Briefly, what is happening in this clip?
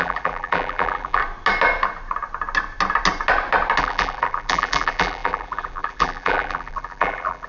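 Metal spoon stirring juice in a small glass, clinking against the glass in ringing ticks.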